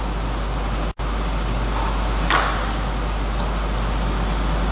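Steady hiss and low electrical hum of the hall recording, with one sharp click of a table tennis ball about two and a half seconds in and a few fainter ticks. The sound cuts out for an instant about a second in.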